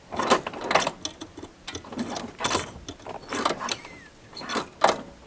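Irregular sharp metallic clicks and rattles, roughly one or two a second, with no engine running.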